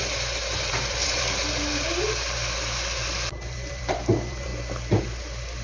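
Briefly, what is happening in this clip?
Chopped onions sizzling in hot oil in a nonstick wok, stirred with a spatula.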